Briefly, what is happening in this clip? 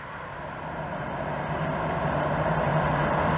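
Jet engines of a taxiing Boeing 787-9 airliner, Rolls-Royce Trent 1000s, running at low taxi power.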